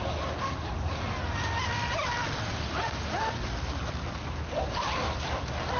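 Remote-controlled model boat's motor whining across the pond, its pitch rising and falling in short glides as the throttle changes.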